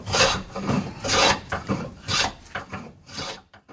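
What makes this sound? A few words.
wood rasp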